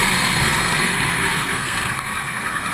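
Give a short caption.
Police siren sounding continuously over vehicle noise.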